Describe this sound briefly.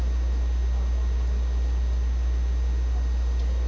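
Loud, steady low hum with an even hiss over it and a few faint thin high whines, unchanging; no speech.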